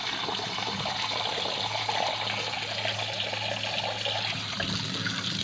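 Kitchen tap running steadily, its stream pouring into a glass vase over a stainless steel sink and filling it, with a faint steady low hum beneath.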